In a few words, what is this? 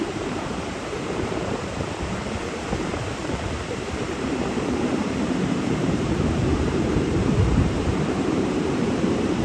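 ocean waves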